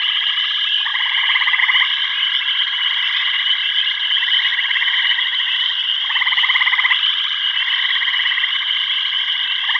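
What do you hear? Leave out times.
Chorus of frogs: a steady high trill.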